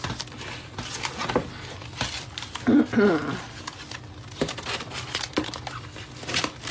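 Clear plastic packaging sleeve and paper crinkling and rustling as hands handle them, in many small crackles. A brief voiced murmur comes about three seconds in.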